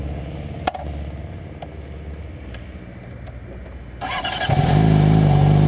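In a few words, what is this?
motorcycle engine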